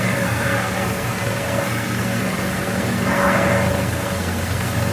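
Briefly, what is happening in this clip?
Single-engine light plane's propeller engine droning steadily while towing a glider.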